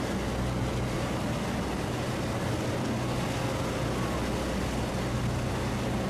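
Motorboat engine running steadily with a low, even hum, over a haze of wind and water noise.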